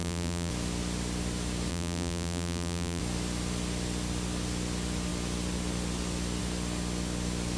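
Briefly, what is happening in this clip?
Steady static hiss from a blank video signal, the sound that goes with TV snow, with a steady low hum beneath it.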